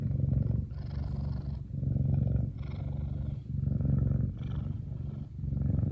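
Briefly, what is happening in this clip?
F2 Savannah cat purring loudly and steadily.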